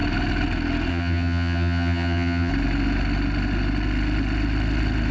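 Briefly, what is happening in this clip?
1930 Terrot 350 HST's single-cylinder engine running steadily under load, heard from a camera mounted on the moving motorcycle.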